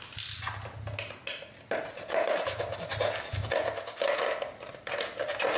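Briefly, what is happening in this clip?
Rigid plastic installation conduit being pushed and worked through the foam filling of a fire-stop cable box, rubbing and scraping irregularly, with scattered knocks.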